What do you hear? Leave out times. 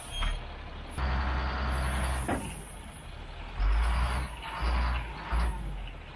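Ford F-750 dump truck running while its bed tips up and crushed limestone slides out of the back onto the ditch.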